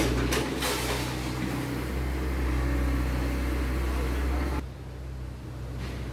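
Kobelco mini excavator's diesel engine running at a steady hum, with rubble and bricks clattering in the first second as the bucket works through the debris. The engine sound drops away suddenly about five seconds in.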